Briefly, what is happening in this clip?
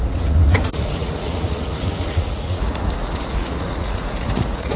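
Egg mixture and bread frying on a hot flat-top griddle: a steady sizzle, broken by frequent short clacks and scrapes of a metal spatula and utensils on the plate.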